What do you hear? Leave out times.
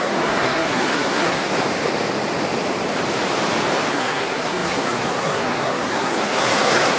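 Sea surf breaking over rocks and washing up the shore: a continuous wash that swells and ebbs with each wave.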